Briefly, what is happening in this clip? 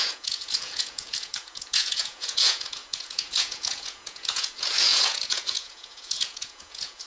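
Foil wrapper of a pack of trading cards crinkling and tearing as it is opened by hand, in irregular short rustles.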